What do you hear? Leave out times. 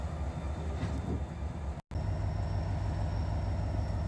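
Norfolk Southern six-axle diesel locomotive running under power as it pulls its freight train away: a deep, throbbing engine sound with a steady high whine.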